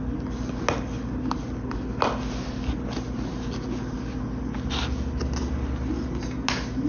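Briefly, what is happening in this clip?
Pressure flaking a notch into a heat-treated Flint River chert point with a nail tip.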